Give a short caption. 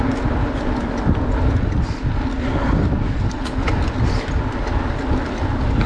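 Mountain bike rolling fast on a gravel forest road: wind rumbling on the camera microphone over steady tyre noise, with frequent clicks and rattles from the stones and the bike.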